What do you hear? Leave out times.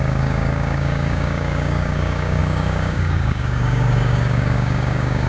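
Triumph Bonneville T120 parallel-twin motorcycle engine pulling up through the gears.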